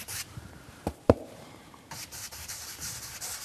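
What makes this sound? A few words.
paintbrush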